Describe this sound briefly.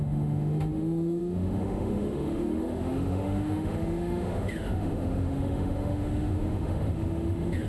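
Ruf CTR twin-turbo flat-six heard from inside the cabin, pulling hard and revving up through the gears, its pitch climbing several times and dropping back at each upshift, over steady road and wind noise.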